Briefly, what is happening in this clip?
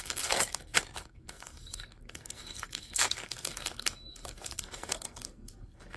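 A pack of Allen & Ginter baseball cards being torn open by hand.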